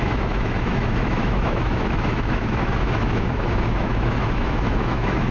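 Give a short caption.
Inside the cab of a laden Suzuki New Carry pickup cruising at full speed on a highway: the four-cylinder engine's steady drone and road noise from the tyres, unbroken, with a thin steady high whine over it.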